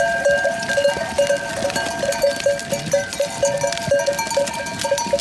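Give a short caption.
Many bells on a herd of goats clanking and jingling together as the goats walk.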